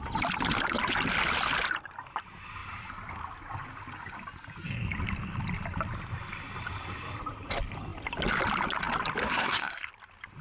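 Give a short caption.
Scuba regulator breathing underwater.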